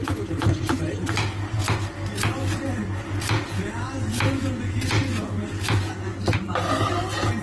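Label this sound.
knife chopping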